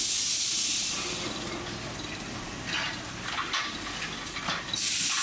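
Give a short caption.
CF 18CY tractor chassis running on a test rig, its gearbox giving a loud, high-pitched hissing whir.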